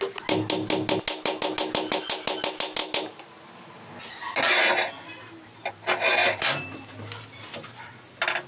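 Hand hammer striking red-hot steel on a steel anvil: a fast, even run of ringing blows for about three seconds as the scrap blade is forged. A few short, noisy handling sounds follow.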